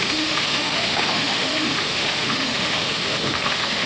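Hot cooking oil sizzling and crackling steadily in a wok, with marinated pork slices pan-frying in it.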